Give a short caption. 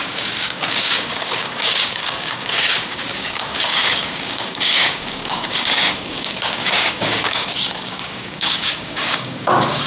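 Scissors snipping through a black craft foam sheet, cutting it into thin strips.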